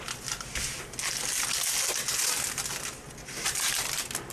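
Foil wrapper of a Panini Prizm football card pack crinkling as it is torn open and the cards are slid out, a run of quick, sharp crackles that is busiest about two seconds in.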